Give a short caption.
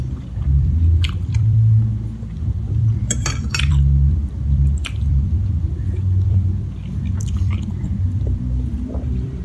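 Close-up chewing and slurping of Korean instant noodles, with wet mouth smacks and scattered sharp clicks of a fork against the plate.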